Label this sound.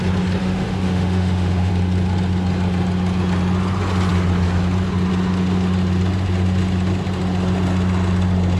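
combine harvester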